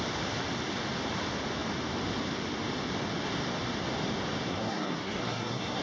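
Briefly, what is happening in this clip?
Flood-swollen river cascading through a rocky gorge.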